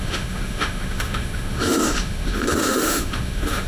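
A person eating hot pot from a bowl with chopsticks: faint chewing and small clicks, with two louder breathy mouth sounds about two and three seconds in.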